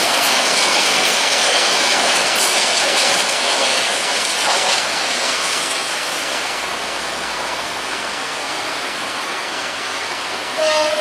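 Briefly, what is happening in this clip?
Metre-gauge passenger train coaches rolling past, their wheels clattering over the rail joints, the noise easing off as the train pulls away.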